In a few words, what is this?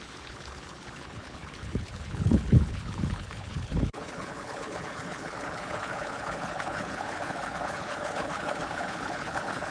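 fountain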